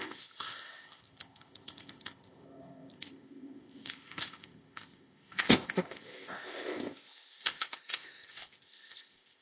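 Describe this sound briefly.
Plastic wrestling action figures being handled and knocked together: a string of sharp clicks and clacks, two louder knocks among them, with soft rustling of hands and figures in between.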